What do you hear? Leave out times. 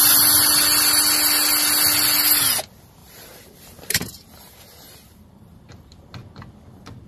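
Cordless drill with a socket extension backing out mirror mounting bolts in bursts.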